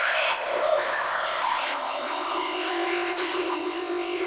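Sports-prototype race car's engine at full throttle out of a hairpin, its pitch climbing steadily, with a brief dip about three seconds in before it climbs again.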